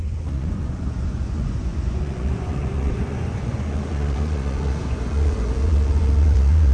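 Open jeep driving along a wet road: a low engine and road rumble with a faint whine that rises slowly in pitch as it speeds up, growing louder about four and a half seconds in.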